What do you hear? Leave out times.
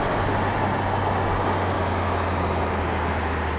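Road and wind noise heard from inside a moving car.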